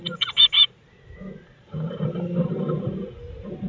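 A blue tit calling with a quick run of four short, high notes about half a second in, over a low, uneven rumbling.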